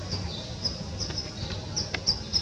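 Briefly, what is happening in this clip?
Small birds chirping.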